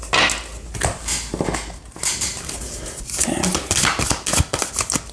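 A tarot deck being shuffled and handled: a string of short card flicks and slaps, scattered at first, then a quicker run of clicks in the second half.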